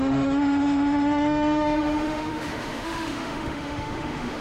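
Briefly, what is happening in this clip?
In-car sound of a Legends race car's Yamaha four-cylinder motorcycle engine at racing speed.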